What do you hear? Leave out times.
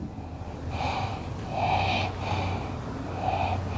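Dry-erase marker writing on a small whiteboard: a series of faint, short, squeaky strokes as a word is written out.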